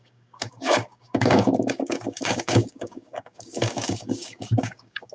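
Clear plastic shrink wrap on a cardboard box crinkling and crackling as hands grip and work it open, in irregular rustles, over a faint steady low hum.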